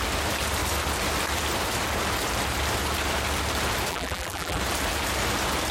Soundscapes > Urban
You can hear light to moderate rain. Recorded in the city of Munich, in a garden. The microphone was placed in a wooden garden house, with the door open for the recording. Near the garden house, there was a tree with many leaves on which the rain was falling. Occasionally, you can hear birds chirping and public transportation, but very subtly. The main sound is the rain.